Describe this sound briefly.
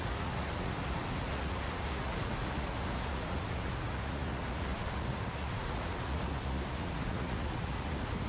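Steady rushing noise of a car driving in the rain, mostly tyres on wet pavement with wind over the car, unbroken and even throughout.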